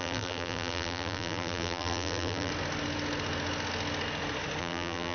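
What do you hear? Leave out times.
Heavy strip-mine machinery, a coal-loading shovel and a coal haul truck, running with a dense, loud drone.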